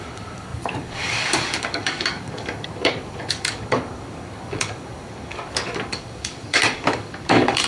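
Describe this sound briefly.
Light metal-on-metal hammer taps driving the lathe's ball-crank handle onto the keyed feed screw.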